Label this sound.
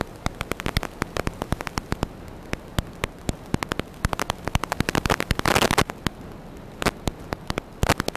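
radio static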